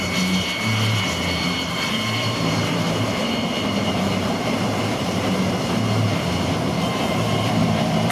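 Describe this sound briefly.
EA-6B Prowler's twin J52 turbojet engines running on a carrier flight deck.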